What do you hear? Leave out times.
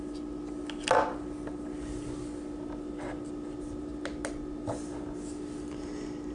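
Light handling sounds of cables and a phone being moved on a table: a few faint clicks and taps over a steady low hum.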